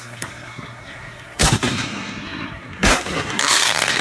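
A 1.25-inch canister firework shell fired from a mortar tube. A loud launch bang comes about one and a half seconds in, and a loud burst follows about a second and a half later. About half a second after that comes a dense spell of crackling lasting under a second.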